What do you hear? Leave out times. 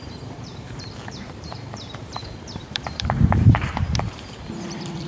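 Small birds singing with many short, high, falling chirps.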